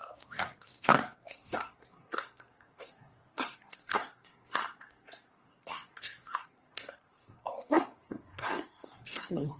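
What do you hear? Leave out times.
Close-up chewing of refrozen powdery ice: a long run of irregular crisp crunches between the teeth.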